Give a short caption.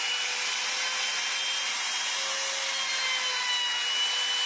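Electric wood trim router spinning up to a high steady whine and cutting into wood, its pitch sagging slightly under load.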